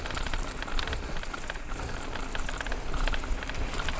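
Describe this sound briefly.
Mountain bike ridden fast down a dirt trail: wind buffeting the action camera's microphone as a steady low rumble.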